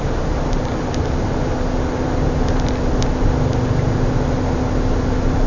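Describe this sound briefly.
Steady road and engine rumble inside a moving vehicle at road speed, with a faint constant hum and a few light ticks.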